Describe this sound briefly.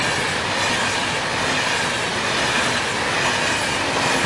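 Electric locomotive hauling a passenger train past at speed: a rising rush as it approaches, with a tone that falls in pitch as the locomotive passes.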